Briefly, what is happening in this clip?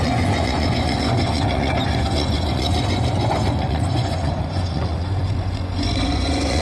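Diesel engine of a Caterpillar crawler bulldozer running as it pushes a load of sand.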